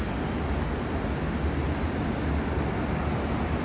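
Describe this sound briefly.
Steady low rumble of ambient background noise, with a few faint scattered clicks.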